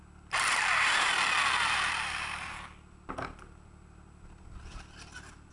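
Handheld power driver unscrewing a 10 mm tie rod from a battery module end plate. A loud run of about two seconds starts suddenly and fades as it goes, its pitch falling, followed by a couple of short clicks.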